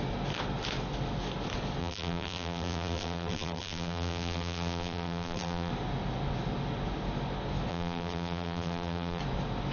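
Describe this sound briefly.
Plastic packaging and bubble wrap being pulled off and handled.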